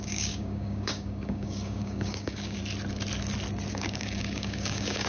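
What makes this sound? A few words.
plastic wrap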